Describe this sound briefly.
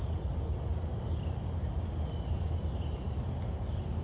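Steady outdoor insect chorus, a continuous high buzz, over a low steady rumble.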